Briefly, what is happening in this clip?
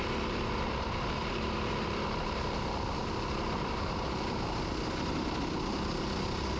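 Yamaha WR250F dirt bike's single-cylinder four-stroke engine running at a steady pace while riding along a gravel track, with no big revs, heard from the bike's own camera amid wind and road noise.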